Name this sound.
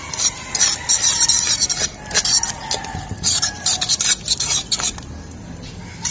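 fork stirring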